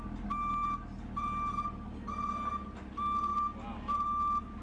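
Vehicle reversing alarm beeping steadily, about one beep a second, each beep about half a second long, over the low steady rumble of an idling engine.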